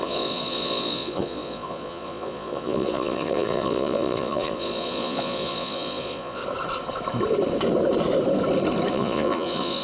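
Scuba diver breathing through a regulator: three short hissing inhalations about four to five seconds apart, with bursts of bubbling exhaled air between them. A single sharp click about one and a half seconds in.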